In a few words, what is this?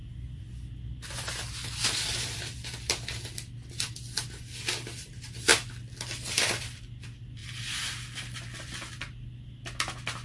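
seed packet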